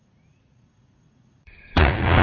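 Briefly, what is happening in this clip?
Black powder cap-and-ball revolver, a replica Colt 1847 Walker .44, fired with birdshot over 40 grains of powder and a cardboard overshot card.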